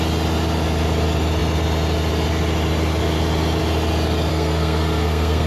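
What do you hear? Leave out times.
Fishing boat's engine running steadily, an unchanging low hum with no change in speed.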